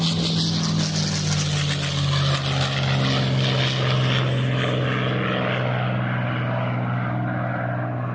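Piston engine of a single-engine propeller warbird making a low pass: a loud, steady drone that drops in pitch about one and a half seconds in as the plane goes by, then slowly fades as it flies off.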